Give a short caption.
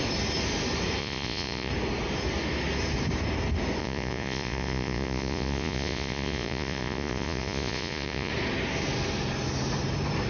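Jet aircraft engines running.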